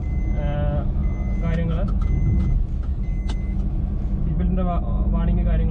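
Maruti Suzuki Alto 800's seat-belt warning chime, a steady high beep repeating about once a second, signalling an unfastened seat belt. A sharp click comes a little past halfway and the beeping stops just after. Low engine and road rumble runs underneath, heard inside the cabin.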